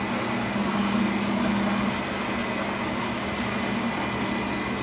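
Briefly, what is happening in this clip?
Handheld gas kitchen torch flame burning steadily as it sears the tops of salmon nigiri, a continuous hiss with a low hum, swelling slightly a couple of times.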